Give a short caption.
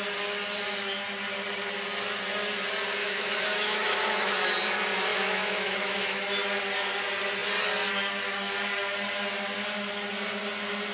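3DR Solo quadcopter's electric motors and propellers whirring steadily as it hovers and manoeuvres, the pitch wavering slightly and the sound swelling and easing as it moves.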